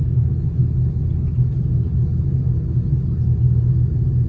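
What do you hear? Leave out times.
A steady low machine hum that does not change.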